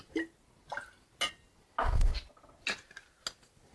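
Light clinks and knocks of cocktail tools being handled: a metal jigger of lime juice emptied into a stainless cocktail shaker tin and set down with the juice bottle. A louder dull knock comes about two seconds in, then a sharp click.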